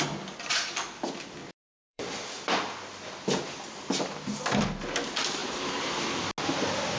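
Footsteps and the knocks and clunks of a wooden door with a metal lever handle being opened and closed, the loudest clunk about four and a half seconds in. Near the end the sound switches abruptly to a steady hiss of outdoor street ambience.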